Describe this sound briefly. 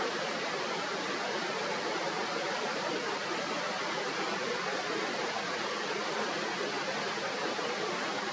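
Whitewater river rapids rushing over rocks, a steady, loud, even wash of water noise with no change in level.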